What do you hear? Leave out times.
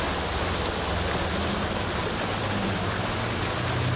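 Steady rushing and splashing of water from an artificial rock waterfall on a mini-golf course.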